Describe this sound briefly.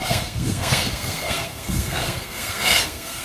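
Steam locomotive, LNER Thompson B1 4-6-0 No. 1264, chuffing slowly as it runs in.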